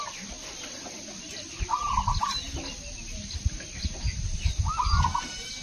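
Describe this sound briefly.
Caged zebra doves cooing.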